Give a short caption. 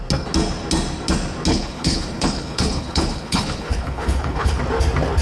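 Power hammer striking a punch held in a tool block, driving it into a red-hot steel hammer blank to punch the eye of a rounding hammer.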